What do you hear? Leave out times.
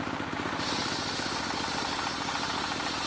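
Engine-driven homemade circular saw (serkel) running under load as its blade rips through medang timber: a steady engine drone with the blade's cutting hiss, which swells and eases a few times as the wood is fed.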